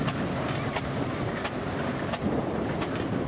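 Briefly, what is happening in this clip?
Engine running steadily.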